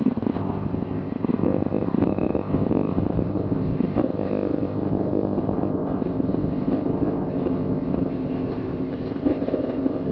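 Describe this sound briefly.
Enduro motorcycle engine running at low revs while picking its way over a rocky trail.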